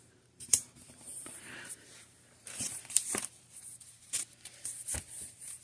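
Paper planner stickers being handled: a sticker rubbed down onto a planner page and a sticker sheet rustling, with a handful of sharp taps and clicks.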